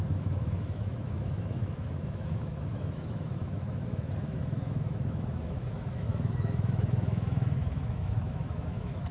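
Steady low rumble of outdoor background noise, with a few brief, faint high chirps.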